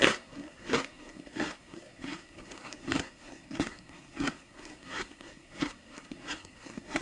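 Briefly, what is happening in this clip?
Close-up biting and chewing of soft chunks of ice coated in freezer frost.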